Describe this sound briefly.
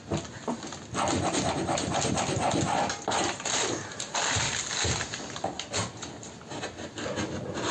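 Metal hive scraper rasping old wax off a wooden beehive frame in short, irregular strokes, cleaning it down to bare wood.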